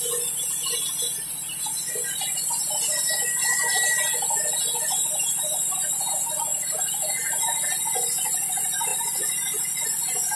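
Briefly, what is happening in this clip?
Sawmill band saw ripping a mahogany plank lengthwise: a steady high hiss of the blade cutting through the wood, with uneven scraping underneath.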